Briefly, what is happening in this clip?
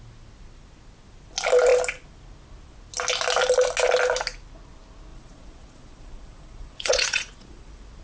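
Orange juice poured from a bottle into a clear plastic cocktail shaker, in three splashing pours.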